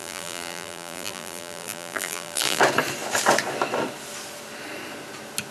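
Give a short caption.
Small metal fly-tying tools clinking on the bench.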